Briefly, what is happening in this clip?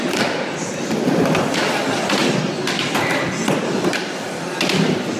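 Skateboard wheels rolling on a smooth concrete floor, broken by several sharp clacks and thuds as the board hits and lands.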